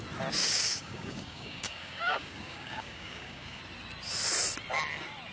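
Domestic geese honking in short calls, once about two seconds in and several times near the end, with two loud half-second hisses.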